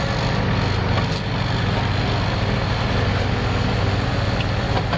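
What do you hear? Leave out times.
A 2011 Bobcat S185 skid steer's Kubota 2.6 L four-cylinder diesel runs steadily.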